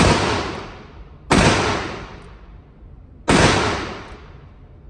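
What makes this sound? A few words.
revolver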